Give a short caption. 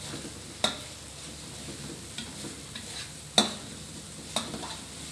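Ground spice paste sizzling in a wok while a metal spatula stirs it, with about five sharp clacks of the spatula against the wok.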